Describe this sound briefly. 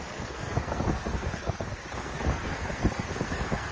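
Wind buffeting the microphone unevenly, over the wash of water from a passing motor yacht's wake.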